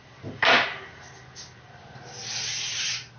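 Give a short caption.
A chalkboard being wiped with a duster.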